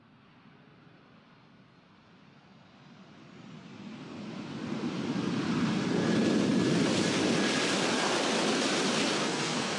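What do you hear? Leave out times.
Embraer KC-390's twin IAE V2500 turbofan jet engines passing close.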